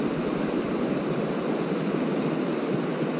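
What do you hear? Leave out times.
Steady rushing of river water, an even noise with no distinct events.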